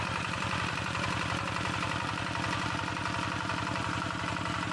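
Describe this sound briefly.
Single-cylinder diesel engine of a walk-behind tractor running steadily under load as it pulls a wheat seed drill, with an even, rapid knocking beat.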